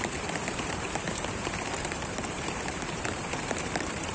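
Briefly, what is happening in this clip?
Steady rain falling on forest vegetation, a continuous hiss made of many small drop hits.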